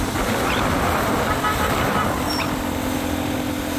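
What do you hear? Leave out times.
Car engine and road noise while driving through city traffic.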